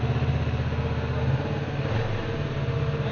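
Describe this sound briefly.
Kawasaki Ninja 300's parallel-twin engine idling steadily.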